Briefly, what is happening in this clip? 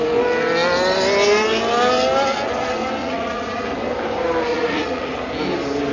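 Formula 1 cars lapping the circuit, one after another, their engine notes rising and falling over and over as they brake, shift and accelerate through the corners, often several at once.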